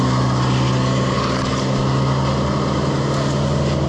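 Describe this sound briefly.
An engine running steadily at a fairly constant speed, its pitch shifting slightly now and then.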